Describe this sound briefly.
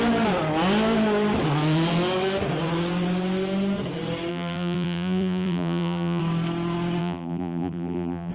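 Peugeot 207 S2000 rally car's engine revving hard, its pitch climbing and dropping again and again as it runs up and down through the gears.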